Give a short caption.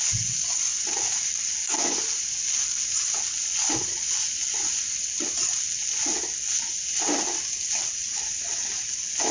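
Sprouted moth beans (matki) frying with oil and spices in a kadhai.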